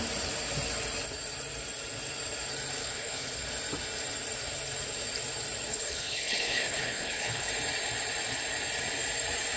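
Cold tap water running steadily onto cooked nopal strips in a stainless steel mesh colander in a metal sink, as hands toss and rub the strips to rinse off the slime. A sharp knock right at the start as the colander is shaken.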